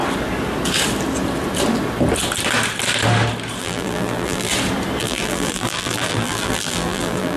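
Garlic cloves being crushed in the kitchen: a run of irregular knocks and crunches, loudest in a cluster about two to three seconds in.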